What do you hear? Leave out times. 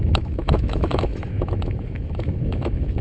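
Mountain bike descending a rough dirt trail, heard through a helmet-mounted GoPro: a steady low rumble of wind buffeting and trail noise, with scattered rattling knocks from bumps.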